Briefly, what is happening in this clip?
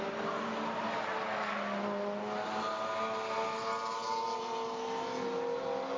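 Race car engines running hard on a circuit, with several engine notes rising and falling and overlapping as cars pass.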